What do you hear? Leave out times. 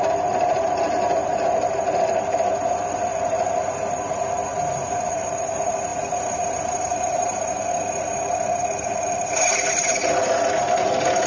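Bench drill press motor running steadily while a small twist bit cuts through the wall of a square hollow steel tube.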